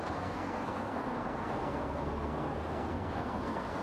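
Steady street traffic noise, a loud low rumble.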